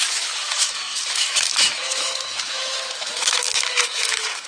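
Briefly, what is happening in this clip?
Crackling, rustling handling noise with several sharp clicks, from leather-gloved hands working with wire and thin sticks.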